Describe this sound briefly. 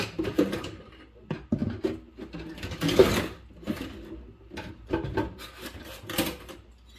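Rubber-gloved hands washing dishes in a sink of soapy water.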